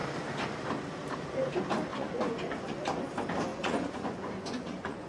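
Carriages of a trackless tourist road train rolling past close by over cobblestones, with irregular rattling and knocking over a low steady rumble.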